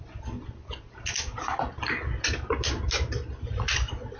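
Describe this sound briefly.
Topps Chrome baseball cards being flipped through by hand, their stiff glossy stock sliding and clicking against each other in irregular light ticks, with a few sharper snaps.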